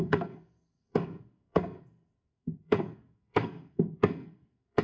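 Repeated heavy blows striking the wooden bar cabinet, about ten strikes at roughly two a second, each with a short ringing tail, as its top and door are knocked off.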